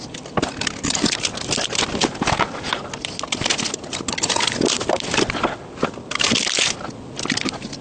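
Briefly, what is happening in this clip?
Packing material being snipped and torn off a 3D printer's frame.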